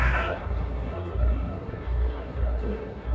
cologne, apostelnstrasse, gloria, konzertbesucher - koeln, apostelnstrasse, gloria, konzertbesucher
aufkochende publikumshysterie vor konzertbeginn anlaäslich der c/o pop 2008
soundmap nrw:
social ambiences, topographic field recordings